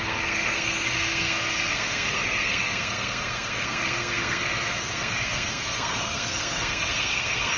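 Hot-air rework station blowing steadily, an even airy hiss with a low hum underneath, while it heats a small chip on a laptop motherboard.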